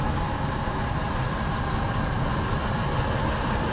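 Farm tractor's diesel engine running steadily at low revs, a constant drone heard inside a barn.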